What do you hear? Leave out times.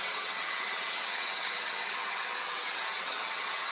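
Handheld hair dryer running steadily, an even rush of blown air with a faint high whine in it.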